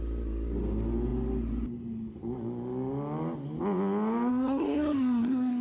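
Sport motorcycle engine idling steadily with a deep rumble. About two seconds in it is replaced by a motorcycle accelerating through the gears: the engine pitch climbs, drops back at each shift, climbs again, and falls near the end.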